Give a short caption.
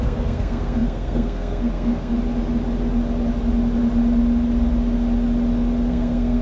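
Alexander Dennis Enviro200 bus's engine and cooling fan heard from inside the rear of the passenger saloon: a steady drone with a strong humming tone.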